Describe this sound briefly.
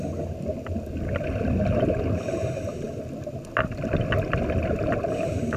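Scuba diver breathing through a regulator underwater.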